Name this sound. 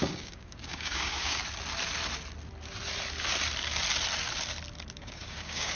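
tissue paper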